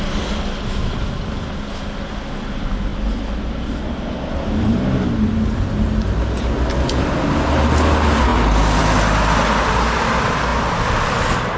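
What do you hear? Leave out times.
Road traffic.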